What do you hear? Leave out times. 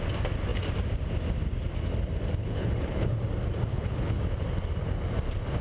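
1983 Yamaha XVZ12TK Venture's V4 engine running steadily while the motorcycle rides along a dirt trail: a constant low rumble.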